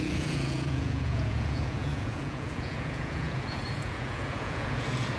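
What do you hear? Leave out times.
Street ambience with a steady low rumble and background voices.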